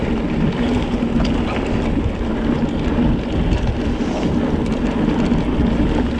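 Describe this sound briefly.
Mountain bike riding over a rough dirt singletrack: continuous rumbling and rattling from the tyres and bike, with wind noise on the camera microphone and a steady low hum underneath.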